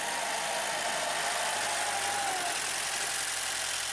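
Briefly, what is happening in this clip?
Homemade tractor's engine running while it clears snow, its note rising and falling as it works.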